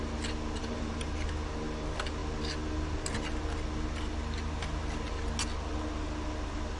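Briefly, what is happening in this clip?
Narrow steel tuckpointing tool scraping and clicking against mortar and concrete block as mortar is packed off a trowel into the block joints.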